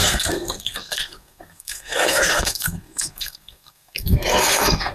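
A person chewing food close to the microphone, in three short bouts, with a few sharp small clicks in between.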